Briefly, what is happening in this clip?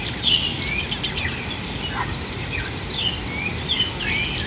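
Savanna bush ambience: a steady, high insect drone.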